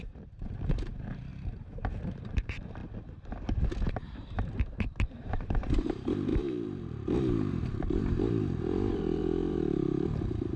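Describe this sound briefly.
Dirt bike being ridden on a trail.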